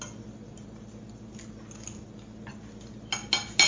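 Metal fork clinking and scraping on a ceramic plate of fried potatoes: a few light clicks, then three sharper clinks in quick succession near the end.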